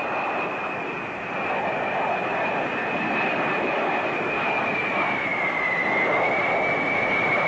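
Boeing B-52 Stratofortress's eight jet engines running as the bomber flies low in a steep banking turn: a steady rushing noise under a high whine. The sound grows louder about one and a half seconds in, and the whine dips slightly in pitch about five to six seconds in.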